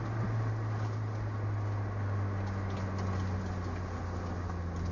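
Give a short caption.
Toyota Yaris T Sport's four-cylinder engine heard through a custom exhaust while driving. The note rises and falls with the throttle and drops sharply a couple of times.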